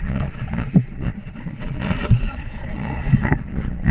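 Boat ride on open water: continuous rushing wind-and-water noise with a low rumble, broken by irregular knocks and thumps.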